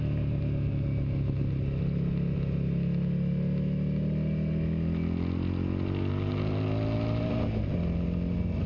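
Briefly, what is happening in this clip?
Motorcycle engine running under way on a race track, heard from a camera mounted on the bike.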